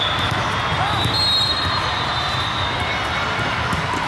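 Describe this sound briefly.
Busy indoor volleyball hall din: many voices calling and chattering, ball hits, and short high squeaks, typical of sneakers on the sport court floor, repeating throughout.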